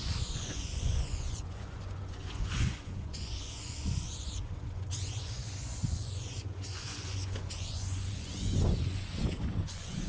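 Aerosol spray paint can hissing in a run of bursts, each one to two seconds long with brief breaks between them, as paint is sprayed onto a wall. A low rumble runs underneath.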